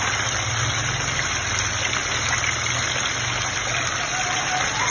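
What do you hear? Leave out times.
Chicken pieces cooking in oil in a pot on a gas burner.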